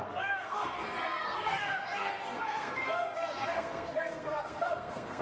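Spectators and cornermen shouting and calling out over one another at a live fight, several voices at once, with an occasional thud of a strike.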